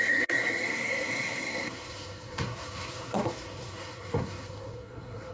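Mixer grinder running with a steady whine for about two seconds as it grinds a coconut and chilli masala paste, then stopping. A few light clinks of kitchen utensils follow.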